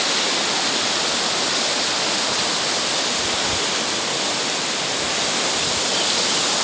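Fast, turbulent mountain river rushing below: a steady, even noise of churning water.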